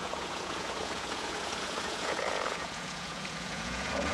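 Steady outdoor hiss; about four seconds in, a UAZ-469's engine comes in, running low and steady.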